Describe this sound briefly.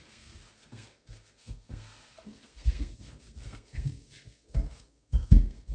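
Kitchen sponge scrubbing a stainless steel sink drainboard and chrome faucet.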